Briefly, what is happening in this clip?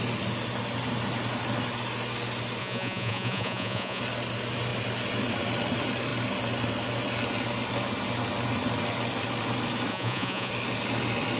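A few light clicks of a bolt being fitted into a keyed drill chuck.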